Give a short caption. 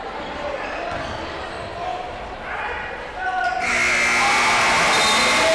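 Basketball bouncing on a gym's hardwood floor amid players' and spectators' voices.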